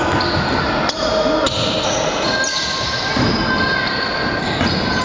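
Basketball game sounds in a large gym hall: the ball bouncing on the court with sharp echoing thuds, sneakers squeaking in short high squeals, and players calling out.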